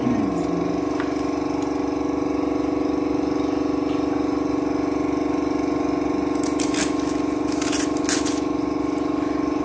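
Vacuum motor running with a steady hum, drawing a clear plastic sheet down onto gold-leafed kimono fabric to press the gold in. Several short crinkles of the plastic sheet come in the second half.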